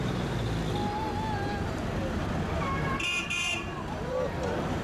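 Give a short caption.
Vintage WWII military vehicles such as Willys jeeps running past at low speed, a low engine rumble under crowd voices.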